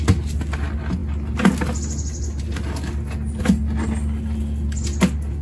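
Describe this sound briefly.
Gloved hands picking moss and potting soil off the top of a root ball, with a few sharp knocks as a plastic pot is handled, over a steady low hum. Short high bird chirps come a few times.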